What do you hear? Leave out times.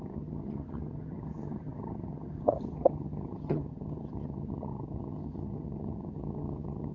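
Kitten purring steadily while being petted, with a few short clicks now and then.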